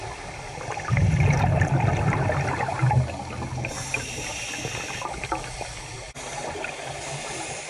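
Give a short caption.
Scuba diver's exhaled regulator bubbles, heard underwater through a GoPro dive housing.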